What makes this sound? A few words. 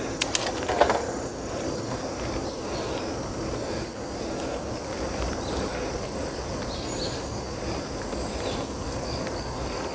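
outdoor ambience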